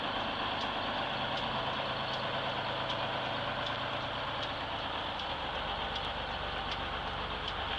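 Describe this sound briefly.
Diesel engine of a GMC New Look 'fishbowl' transit bus running steadily.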